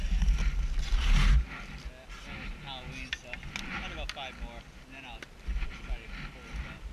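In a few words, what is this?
wind noise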